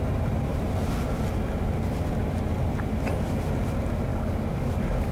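Steady road noise inside a moving car's cabin: tyres and engine running at a slow cruise, with a couple of faint clicks near the middle.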